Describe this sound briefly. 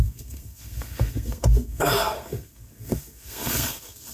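Irregular metallic clicks, knocks and rattles as a Jeep Cherokee's steel transfer-case shift lever and its linkage are handled and worked into the floor bracket, with rustling between the knocks.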